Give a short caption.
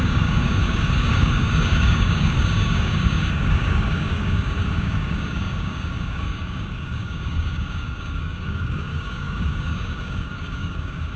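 KTM RC 390's single-cylinder engine under way on the road, buried in heavy wind rush on the microphone.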